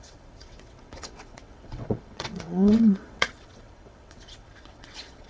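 Trading cards being handled and flipped through by hand, making scattered light clicks and rustles. About two and a half seconds in comes a short hum from a man's voice that rises and falls in pitch, the loudest sound in the stretch.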